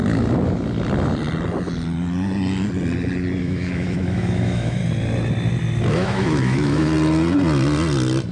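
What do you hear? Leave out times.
Dirt bike engines revving hard and easing off again and again, rising and falling in pitch as motocross bikes ride the track and take the jumps.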